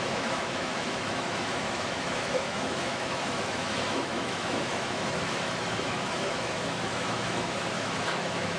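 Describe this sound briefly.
Steady loud din of a single-stream recycling sorting line: conveyor belts and sorting machinery running, an even hiss over a low hum.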